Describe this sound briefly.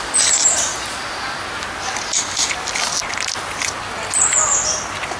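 Cats crunching dry kibble: irregular small, crisp clicks.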